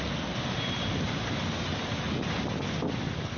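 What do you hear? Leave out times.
City street traffic, vehicles running past steadily.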